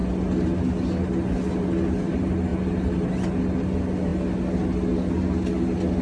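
Steady engine and air noise heard inside an airliner cabin: a constant drone with a low hum running under it.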